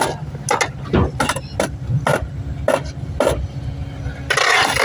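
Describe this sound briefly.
Skateboard rolling on concrete.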